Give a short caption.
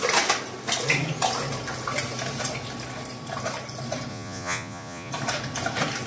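A dog eating raw chicken: wet licking and chewing with many sharp crunches and clicks.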